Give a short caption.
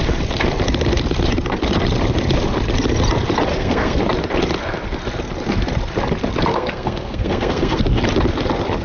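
Mountain bike riding down a dry dirt trail: knobby tyres rolling over dirt and the bike rattling over bumps. Wind buffets the microphone throughout.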